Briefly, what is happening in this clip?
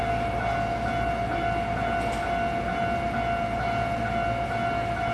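Hankyu 1000 series electric train standing at the platform, giving off a steady high-pitched electrical whine over a low hum.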